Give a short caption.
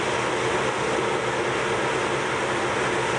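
Claas Lexion 670 combine harvester running steadily, its engine and threshing machinery giving a dense hum with steady tones, while its unloading auger empties barley into a trailer.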